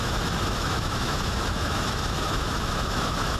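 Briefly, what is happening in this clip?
Steady rush of wind over the microphone together with tyre and road noise from a vehicle driving along a sealed road at speed.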